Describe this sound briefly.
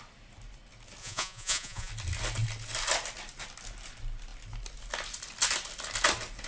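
Upper Deck hockey trading cards being flipped through by hand, the glossy card stock sliding and flicking off the stack in short, irregularly spaced swishes.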